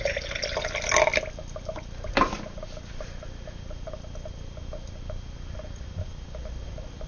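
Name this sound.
pouring liquid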